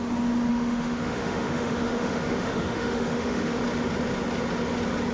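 Sawmill machinery running steadily with a low hum, which fades out about a second in.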